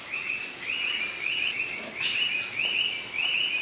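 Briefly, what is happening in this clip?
Tropical jungle ambience.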